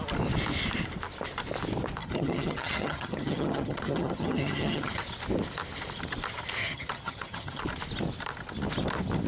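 Footsteps of someone hurrying along a path with a handheld camera, heard as uneven clicks and knocks over a low rumble of handling noise, with faint indistinct voices.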